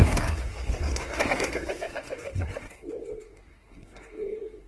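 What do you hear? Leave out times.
Transylvanian double-crested tumbler pigeons cooing repeatedly.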